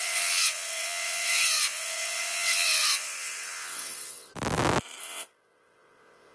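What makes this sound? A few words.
MIG welder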